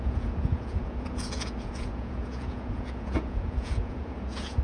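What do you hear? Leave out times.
Hands handling paper in a notebook: pages and paper sliding and rustling, and an instant photo slipped into a film pocket sticker, with soft bumps against the desk and a few brief crisp rustles.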